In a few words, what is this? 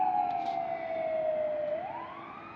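siren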